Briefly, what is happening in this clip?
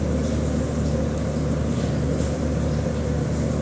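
Steady low machine hum, with faint scratches of a pen writing on paper now and then.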